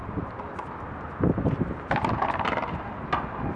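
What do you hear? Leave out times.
Frontón racquet rally: sharp cracks of racquets striking the ball and the ball smacking against the frontón wall in quick runs of hits.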